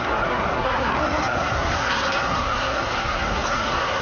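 Steady rushing road and tyre noise of a Mercedes-Benz GenH2 hydrogen fuel-cell electric truck driving.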